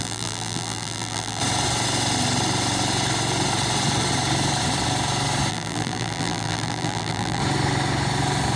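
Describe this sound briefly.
Core cutting machine's small engine running steadily while its water-fed core barrel drills down into the bituminous DBM pavement to cut a core.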